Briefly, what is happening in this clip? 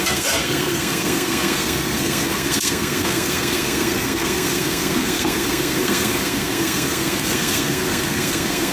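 Chicken wings and onions frying in a pan with a steady sizzle, overlaid by scattered clinks and knocks of dishes being handled and washed.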